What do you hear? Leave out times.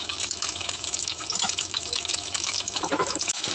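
Brik pastry parcel shallow-frying in sunflower oil in a pan: a steady sizzle thick with small crackling pops.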